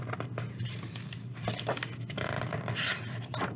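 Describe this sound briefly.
Paper rustling as a picture-book page is taken hold of and turned, a run of short crinkly rustles.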